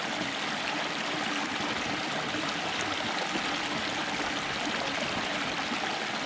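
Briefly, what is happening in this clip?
Hot spring water rushing and churning over rocks in a shallow stream: a close, steady wash of running water.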